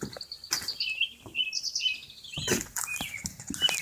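Small birds chirping in short, high repeated notes, with scattered knocks and handling noise.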